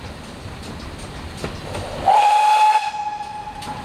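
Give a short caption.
Steam locomotive running.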